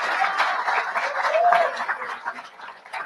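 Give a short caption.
Audience applauding.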